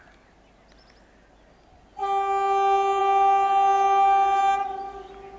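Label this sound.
train horn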